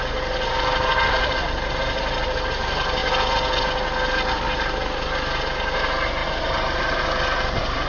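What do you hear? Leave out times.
Coast Guard Dolphin helicopter hovering low over the water, a steady turbine whine over the beat of its rotors.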